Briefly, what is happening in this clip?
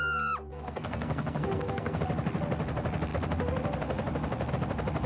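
Fast, steady helicopter rotor chopping for a toy rescue helicopter with its rotor spinning.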